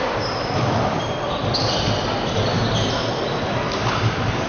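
Basketball game sounds on a hardwood court: a ball bouncing, with short high squeaks from players' shoes scattered throughout and voices in the hall.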